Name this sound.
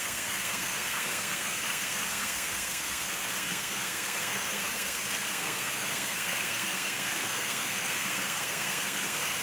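stream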